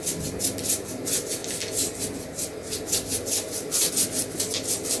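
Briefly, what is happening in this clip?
Sesame seeds shaken from a shaker jar onto dough and baking paper.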